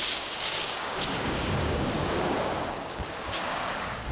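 Waves breaking and washing over a shingle beach, with wind buffeting the microphone in a low rumble.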